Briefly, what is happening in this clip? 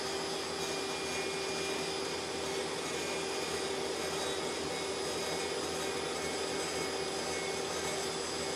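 Portable table saw running with a steady whine, its blade cutting up through a wood-grain laminated panel.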